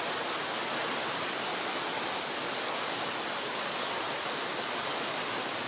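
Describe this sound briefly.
Heavy rain pouring down steadily, a dense even hiss with no let-up.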